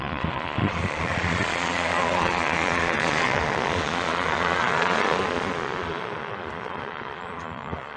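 A vehicle passing close by: its engine and road noise swell over a couple of seconds, peak in the middle and fade away.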